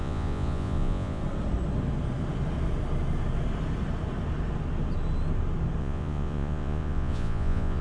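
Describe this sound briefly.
Car engine and road noise heard from inside the car: a low, quiet idle while stopped.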